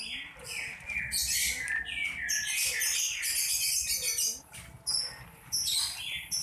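Small birds chirping busily, many short falling chirps one after another, with the light splash and patter of handfuls of mung beans dropped into a pot of water.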